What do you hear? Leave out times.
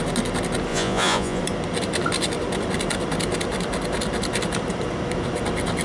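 Soldering iron tip rubbing and scratching against a circuit board's solder pads, a fine irregular crackle.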